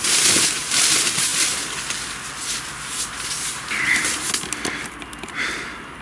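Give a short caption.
Tent fabric rustling and crinkling as the door panel is handled, with scattered clicks and knocks of a person and dogs moving about inside the tent.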